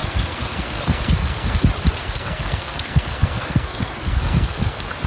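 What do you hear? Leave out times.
Steady rain falling, with individual drops ticking on a surface.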